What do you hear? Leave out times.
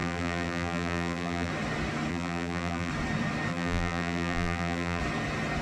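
Handheld hair dryer running steadily: an even rush of air with a low hum and a thin whine.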